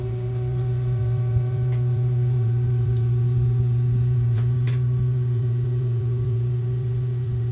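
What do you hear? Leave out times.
Electric motor of a powered lift raising a saloon table and floor hatch off a boat's engine compartment.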